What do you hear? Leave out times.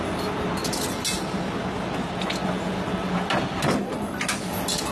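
A J23 40-ton mechanical power press running with a steady hum, broken by irregular sharp metallic clanks and clinks as stamped steel duct-corner pieces are handled and knocked together.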